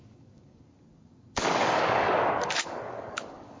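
A single 12-gauge slug fired from an Ithaca Model 37 pump shotgun about one and a half seconds in, its report echoing for about a second. A few short clicks follow as the slide action is worked.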